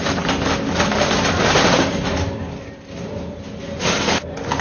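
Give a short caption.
Parchment paper and aluminium foil crinkling and rustling as they are handled and tucked over a glass baking dish.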